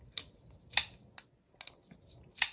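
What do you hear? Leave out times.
Vosteed Raccoon button-lock folding knife being worked open and closed: a series of sharp metallic clicks and snaps from the blade and lock, about eight or nine in all.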